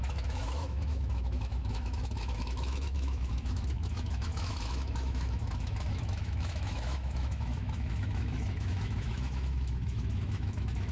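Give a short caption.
Cammed, supercharged 427 cubic-inch LSX V8 running loud and steady at idle.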